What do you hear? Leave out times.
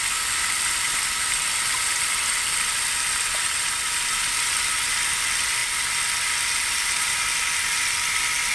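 Magic Chef 20-pound washer filling with water for the rinse: a steady hiss of water running into the tub.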